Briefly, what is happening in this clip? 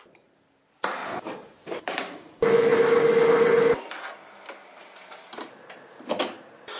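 Metal parts being handled, with clinks and knocks.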